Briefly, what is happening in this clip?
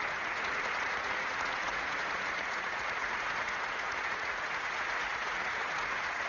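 Audience applauding steadily, a dense unbroken clapping that neither builds nor fades.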